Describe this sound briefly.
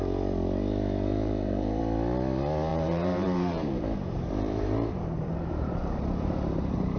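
Christini all-wheel-drive Honda CRF250X's four-stroke single-cylinder engine running under load while ridden through snow, its pitch rising and falling repeatedly with the throttle.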